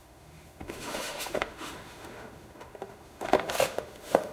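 Handling noise: rustling, then three sharp clicks and knocks near the end, as a small fuel pump and its fuel lines are pressed into place inside a model jet's fuselage.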